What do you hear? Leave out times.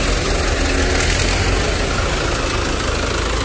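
HMT 5911 tractor's diesel engine running steadily with a low rumble.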